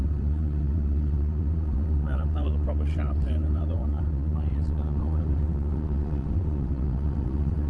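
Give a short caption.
Steady low rumble of an Airbus A320-family airliner's cabin in flight, the engine and airflow noise heard from a seat over the wing. Indistinct voices of nearby passengers come and go in the background.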